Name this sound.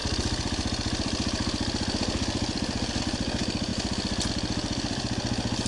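motorcycle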